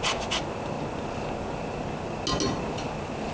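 Orange peel being grated on a microplane zester: a few faint scraping strokes, then two light knocks a little before two and a half seconds in.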